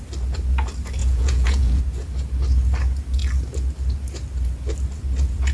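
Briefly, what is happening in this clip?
Close-miked eating: biting into and chewing fried shrimp with rice and raw salad greens, with many small wet mouth clicks and smacks scattered throughout.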